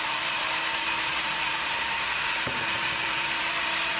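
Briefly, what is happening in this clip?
Large sawmill band saw running steadily with a constant hum, its blade cutting planks of red timber.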